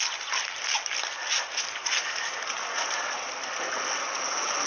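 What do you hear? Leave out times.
Bicycle rolling on asphalt with a dog running alongside.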